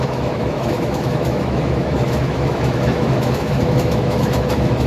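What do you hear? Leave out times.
Interior noise of a Scania K320IA bus cruising on a highway.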